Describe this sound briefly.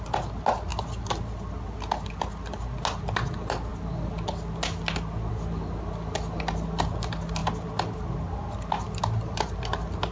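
Light clicks and taps at irregular intervals, over a low steady hum.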